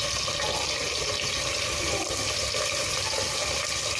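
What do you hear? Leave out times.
Chopped garlic sizzling in hot sunflower oil in a nonstick pan: a steady hiss with scattered small pops.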